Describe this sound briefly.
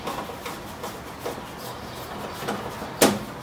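Screwdriver work and handling of a flat-screen TV's metal chassis.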